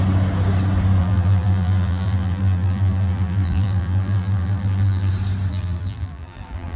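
Diesel railcar engine running with a steady low drone as the train pulls away, with faint high wheel squeals; the drone cuts off about five and a half seconds in, leaving a quieter rumble.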